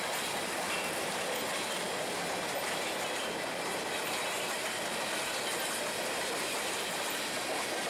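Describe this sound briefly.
Freight cars of a long mixed CN freight train, tank cars and covered hoppers, rolling past: a steady rush of steel wheels on the rails with clickety-clack over the rail joints. A faint high steady whine sits above the rolling noise.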